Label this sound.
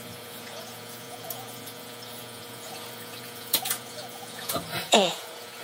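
handling noise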